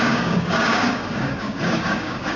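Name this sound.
putty knife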